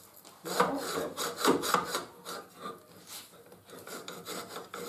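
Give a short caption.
Metal handling sounds on a saw blade sharpening machine: rubbing, scraping and scattered light clicks as a circular saw blade is fitted on, its hub knob screwed down and the blade shifted into place on the carriage.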